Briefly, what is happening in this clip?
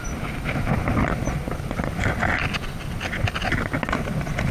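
Hiking shoes stepping and scuffing down bare sandstone, with the metal clink of the steel chain handrail as it is gripped, giving a few sharp knocks and scrapes at uneven intervals.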